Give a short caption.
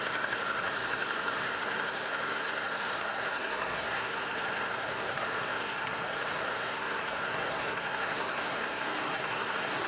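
2012 Cat M315D wheeled excavator's diesel engine idling steadily, heard close up at the open engine compartment.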